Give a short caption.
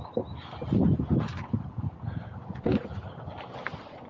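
Rumbling handling noise and footsteps of someone moving quickly while carrying the camera, in irregular bursts.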